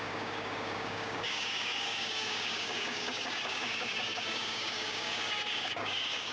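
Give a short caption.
Steam engine driving a belt-driven circular saw ripping a log.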